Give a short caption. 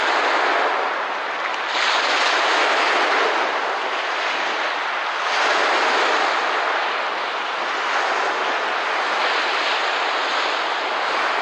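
Small lake waves washing onto the shore.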